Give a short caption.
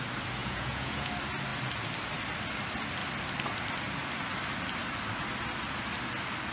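Rain falling steadily on the street and surfaces.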